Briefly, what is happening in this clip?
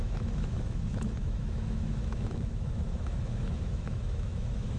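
Kart engine running hard at racing speed, heard from a camera mounted on the kart, its note shifting in pitch as the driver brakes and accelerates through corners, with a steady rush of wind and road noise.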